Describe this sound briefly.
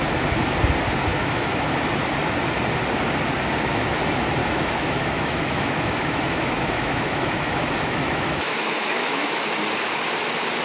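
Steady rush of water pouring out of culvert pipes and splashing into a shallow stream. Its low rumble drops out and comes back abruptly a few times.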